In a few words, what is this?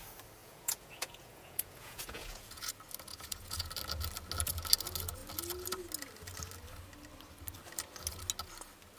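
cable handling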